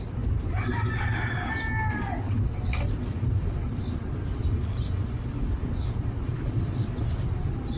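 A rooster crows once, about half a second in, for about a second and a half, ending on a falling note. Faint small ticks and clicks follow as a plastic sauce cup is handled and squeezed.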